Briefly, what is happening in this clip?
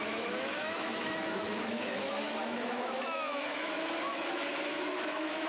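A pack of single-seater racing cars pulling away and running past together: many engine notes overlap, each rising in pitch as the cars accelerate.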